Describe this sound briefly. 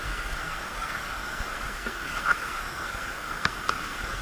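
Steady rushing of river current over shallow riffles.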